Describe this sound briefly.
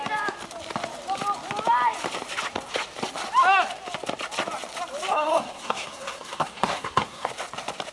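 Basketball pickup play: the ball bounces and shoes strike the hard court in many short knocks, while players shout and call to each other.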